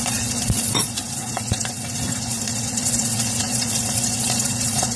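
Bacon sizzling in hot grease in a Ninja Foodi Possible Cooker Pro pan, a steady hiss. A sharp click about a second in and a few lighter clicks sound over it.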